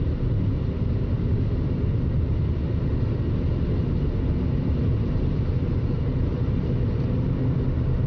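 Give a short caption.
Lada Granta's engine heard from inside the cabin, a steady drone as the revs climb to about 4,000 rpm. The Jatco JF414E four-speed automatic is held in third gear with overdrive switched off, so it does not shift up into fourth.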